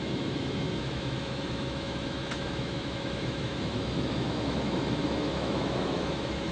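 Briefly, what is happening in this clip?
Steady drone of the MC-130H Combat Talon II's four turboprop engines heard inside the cargo hold.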